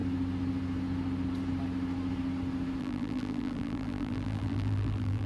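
Komatsu hydraulic excavator's diesel engine running as a steady low hum while the machine works its boom and bucket. The low hum grows a little louder about four seconds in.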